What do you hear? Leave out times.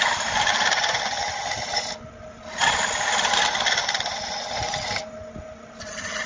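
Gouge cutting a spinning wooden spindle on a lathe: a rough, rasping hiss of shavings coming off in repeated passes, broken by many short breaks, over a steady hum.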